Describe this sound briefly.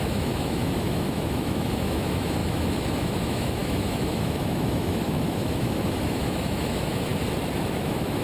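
Steady, loud wind rushing and buffeting over the microphone of a camera mounted on a hang glider's wing in flight.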